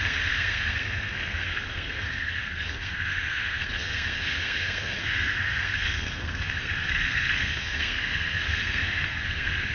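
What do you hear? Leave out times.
Airflow rushing over a helmet-mounted camera during flight under an open parachute canopy.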